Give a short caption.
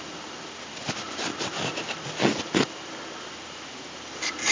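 A lead-removal cloth rubbed in short scrubbing strokes across the front face of a stainless steel revolver cylinder, wiping off carbon fouling.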